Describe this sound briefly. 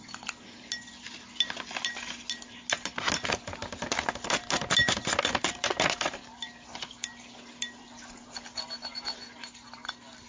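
A spoon stirring slime in a glass bowl, clinking and scraping against the glass: scattered clicks.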